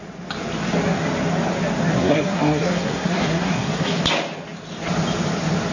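Steady kitchen hiss over a low hum, with faint voices in the background. The sound drops out briefly right at the start and again about four seconds in.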